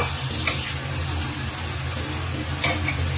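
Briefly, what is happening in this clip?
Garlic cloves frying in hot oil in a pan, sizzling steadily, as a wooden spatula stirs them, with short knocks of the spatula against the pan now and then. A low steady hum runs underneath.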